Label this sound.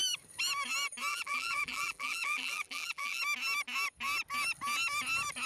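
peregrine falcon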